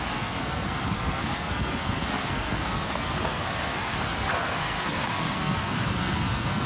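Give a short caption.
Steady outdoor rushing noise, even and hiss-like.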